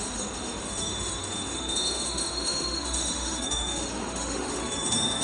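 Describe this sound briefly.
Small metal bells ringing irregularly, several high tones overlapping and fading.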